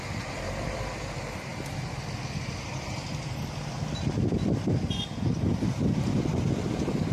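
Outdoor noise with a steady rumble like road traffic or engines, growing into heavier, irregular low rumbling from about four seconds in.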